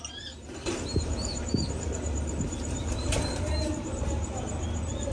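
Small cage birds chirping: short, arching high notes repeated about twice a second, over a steady low rumble.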